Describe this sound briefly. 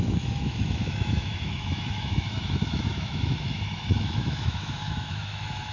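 Diesel engine of a Sonalika tractor droning steadily as it pulls a cultivator through the field.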